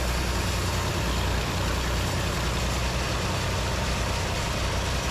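Large sawmill band saw running with a steady low hum under a loud even hiss, as a wooden plank is fed through the blade.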